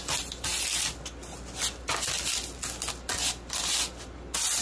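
Short, irregular rustles and scrapes of hands setting cut English muffin dough rounds onto cornmeal-dusted paper on a sheet pan.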